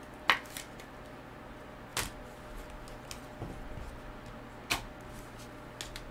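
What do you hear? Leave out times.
Trading cards in rigid plastic toploaders being handled and set down.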